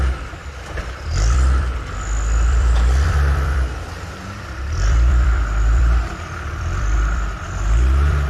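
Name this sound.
diesel engine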